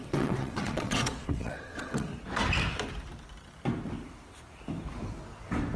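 Jeld-Wen French patio door being unlatched and swung open: a string of clicks, knocks and thumps, the loudest about two and a half seconds in.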